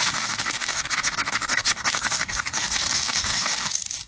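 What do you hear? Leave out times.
Ferrocerium rod scraped hard and fast into a pile of wood shavings to throw sparks.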